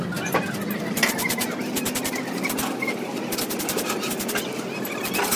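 Stiff hand brush scrubbing a steel truck bolt wet with cleaning liquid, making runs of quick scratchy strokes.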